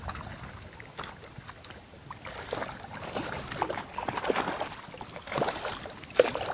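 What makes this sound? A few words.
fish splashing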